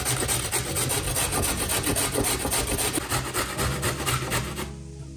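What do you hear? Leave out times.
A carrot grated on a stainless-steel box grater.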